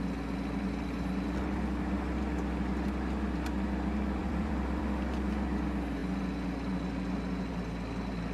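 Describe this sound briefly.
Bobcat E10 mini excavator's diesel engine running steadily.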